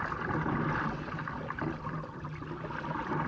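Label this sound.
water splashing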